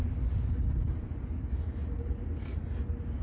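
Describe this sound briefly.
Kubey 269 knife blade shaving thin curls down a eucalyptus stick to make a feather stick: repeated short scraping strokes of steel on hardwood.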